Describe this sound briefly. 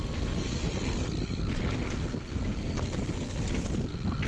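Wind buffeting the microphone and mountain bike tyres rolling over a packed dirt trail at speed, a steady rushing noise with scattered small rattles and clicks from the bike.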